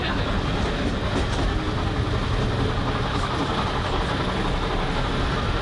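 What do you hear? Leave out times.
Passenger railway carriage running at speed, heard from inside: a steady rumble of the wheels on the rails with a few light clicks.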